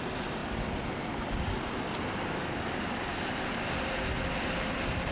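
Front-end loader's diesel engine running steadily far off as it clears snow, heard as an even, steady noise.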